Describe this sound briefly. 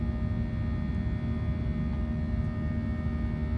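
Boeing 737 jet engines at takeoff thrust, heard inside the cabin over the wing: a steady, loud roar with a held hum and fainter whines on top.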